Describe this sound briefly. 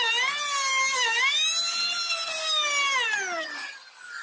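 Electric plunge router cutting into a wooden window-frame piece. Its high motor whine dips in pitch again and again as the bit bites into the wood and bogs down under load.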